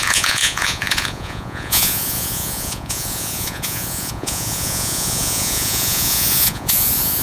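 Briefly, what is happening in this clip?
Aerosol spray paint can.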